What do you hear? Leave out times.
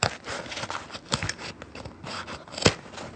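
A cobbler's hand tools working on a dirty shoe: an irregular run of sharp clicks and short scrapes against leather and sole, with no steady rhythm.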